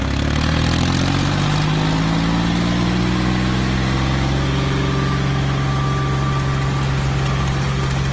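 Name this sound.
tractor engine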